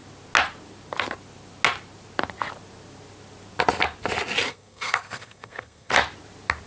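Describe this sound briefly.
Painted wooden puzzle pieces clacking and knocking as they are picked up and set into the slots of a wooden tray board: irregular sharp wooden knocks, some single and some in quick clusters.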